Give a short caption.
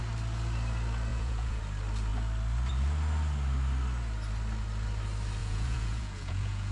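Diesel farm machinery running steadily, from the tractor with the bale trailer and the compact wheel loader unloading round hay bales.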